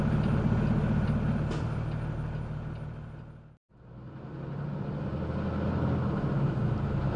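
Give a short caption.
A truck's engine running steadily with road noise, heard from the camera truck's cab.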